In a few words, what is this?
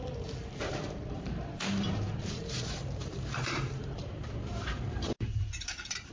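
metal parts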